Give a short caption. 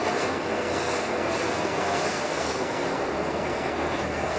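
Motorboat engine running at a steady drone under the constant rush of choppy river water, with a few short bursts of hiss.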